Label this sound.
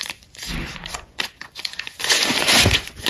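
wet-wipes pack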